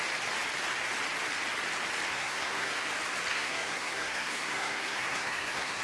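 Audience applauding steadily, a live welcome as a guest comes up on stage.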